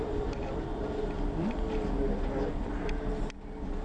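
Cabin noise inside a moving Flyer electric trolleybus: a steady low rumble with passengers' voices over it.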